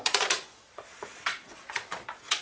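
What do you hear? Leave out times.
Thin sheet metal being bent and pressed over the wooden edge of a hive lid by hand: irregular sharp clicks and metallic knocks, a dozen or so scattered through.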